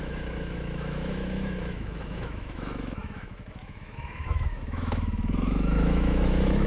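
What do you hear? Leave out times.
Honda CRF300L's single-cylinder four-stroke engine running as the bike climbs a rough dirt track, its revs rising and falling as the throttle is worked.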